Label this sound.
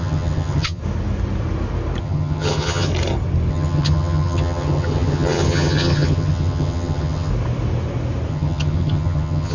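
drink can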